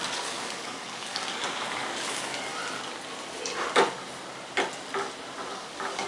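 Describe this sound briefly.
Small bajji-style batter fritters deep-frying in hot oil in a kadai.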